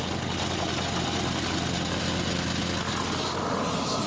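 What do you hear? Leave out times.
Propane gas torch burning with a steady roar, drying the edges of a freshly laid asphalt pothole patch.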